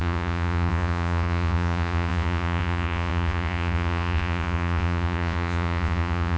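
Steady outdoor background noise: a low rumble with a faint hiss over it, with no distinct events.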